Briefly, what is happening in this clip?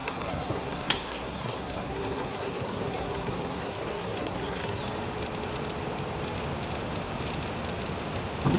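Cricket chirping: runs of short, high-pitched pulses repeating over a steady hiss, with a few brief clicks.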